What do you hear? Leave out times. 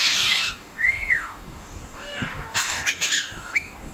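Alexandrine parakeets calling: a string of short squawks and rising-and-falling whistled chirps.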